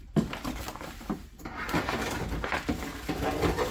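Clear plastic vapor barrier inside a truck door crinkling and rustling as a hand works behind it, with small knocks and two sharp clicks, one about a third of a second in and one past halfway.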